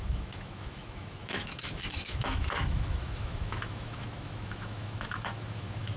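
Clicks and knocks of an outboard's plastic vapor separator tank being handled and set down on concrete, with a burst of rattling clatter about one to two and a half seconds in and a few lighter ticks after it. A steady low hum runs underneath.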